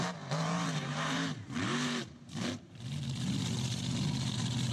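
Mega truck's engine revving hard through a mud pit, its pitch swinging up and down, with a short lull about two and a half seconds in before the revs climb again.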